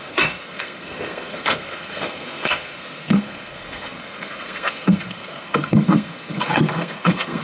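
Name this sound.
wooden board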